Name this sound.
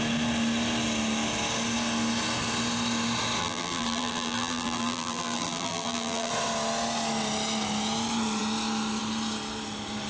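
tractor engine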